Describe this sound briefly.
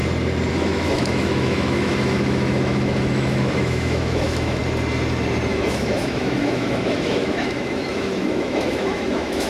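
Inside a KiHa 47 diesel railcar under way.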